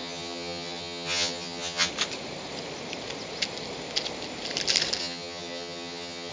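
Small plastic tackle case being handled, its compartment lids clicking and snapping open as the contents are picked through: a scatter of sharp clicks between about a half and four and a half seconds in, the densest cluster near the end, over a steady outdoor hiss.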